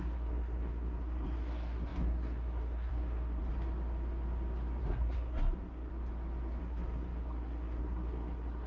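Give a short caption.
Scattered knocks and clicks of an entry door being worked into its opening, over a steady low mechanical hum.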